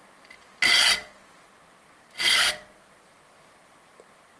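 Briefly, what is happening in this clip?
Small file rasping across the steel teeth of a hand saw in five short, separate strokes. Each stroke sharpens a tooth until the flat spot of light on its tip disappears and the tooth comes to a point.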